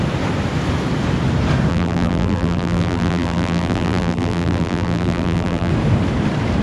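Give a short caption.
Ocean surf washing onto a beach, a steady rush of breaking waves, with wind buffeting the microphone.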